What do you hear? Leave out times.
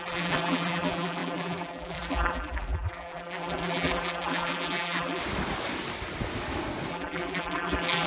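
Small ocean waves breaking and washing up over the sand and shells of the beach, the surf swelling and fading in several surges. Wind buffets the microphone throughout.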